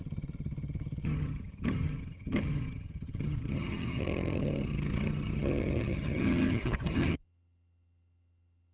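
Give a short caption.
Kawasaki KX450F motocross bike's single-cylinder four-stroke engine revving up and down and running.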